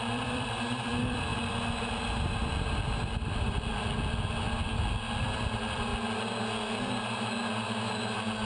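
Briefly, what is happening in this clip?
DJI Flame Wheel F550 hexacopter's six electric motors and propellers whirring steadily, heard close up from a camera on the airframe.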